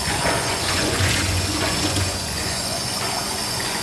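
Water running from a kitchen tap over a whole raw chicken and splashing into a stainless steel sink as the chicken is rinsed clean of blood.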